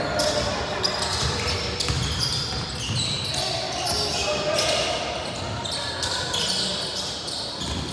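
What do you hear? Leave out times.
Indoor basketball game echoing in a gym hall: ball bouncing, players moving and voices.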